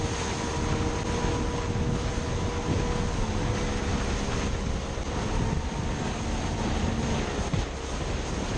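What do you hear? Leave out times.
Outboard motor of a small speedboat running at speed, its drone shifting in pitch through the turns, under heavy wind buffeting on the microphone and rushing water from the wake.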